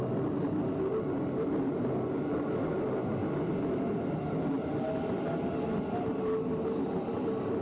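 Electric commuter train running past at a level crossing: a loud, steady rumble of its cars' wheels on the rails.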